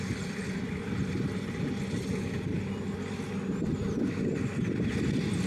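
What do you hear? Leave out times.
Kubota DC-70 Plus rice combine harvester running steadily under load as it cuts and threshes rice.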